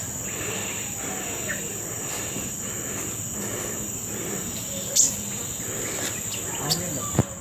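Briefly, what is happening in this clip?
Steady high-pitched insect drone, with faint bird chirps. A few sharp clicks come through.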